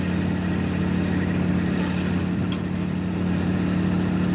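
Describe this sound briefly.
Diesel engines of hydraulic excavators running steadily under work, as a Hitachi excavator mired in mud pushes down with its boom to free itself. Several brief bursts of higher-pitched noise come and go over the steady engine sound.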